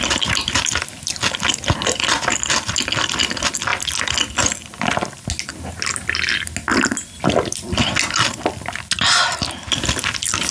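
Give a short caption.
Close-miked chewing and crunching of raw Chinese herring and its dressed vegetable salad, a dense run of wet clicks and crunches with a few short lulls.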